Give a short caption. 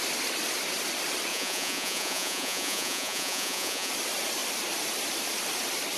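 Shallow rocky stream tumbling over small cascades and waterfalls.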